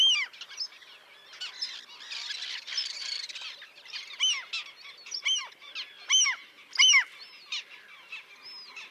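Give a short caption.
Common terns calling at a nesting colony with downy chicks: a quick, continuous string of short, sharp calls that drop in pitch, several birds overlapping.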